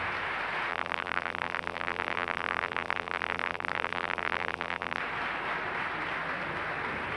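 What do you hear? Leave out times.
Theatre audience applauding, steady and even.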